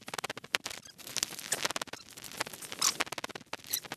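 Footsteps on loose, rocky riverbank ground: irregular crunching clicks and scrapes of stones shifting underfoot.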